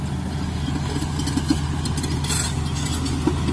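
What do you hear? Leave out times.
D85 crawler bulldozer working soil, its diesel engine running steadily under load with scattered clanks.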